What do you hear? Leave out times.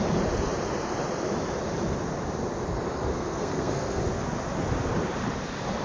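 Whitewater rapid rushing and crashing around a kayak, heard close up from the boat, with water and wind buffeting the microphone.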